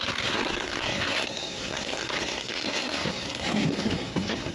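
A thin plastic bag crinkling and rustling as it is handled. The crackling is densest in the first second and a half, then thins to softer, scattered rustles.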